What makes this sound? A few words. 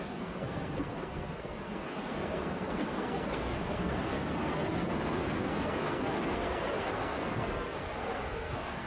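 sea waves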